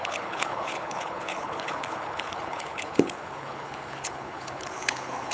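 Small metallic clicks and taps as battery-tender ring terminals are fitted by hand onto a sealed battery's terminal post, with one sharper knock a little past halfway. A steady low hum runs underneath.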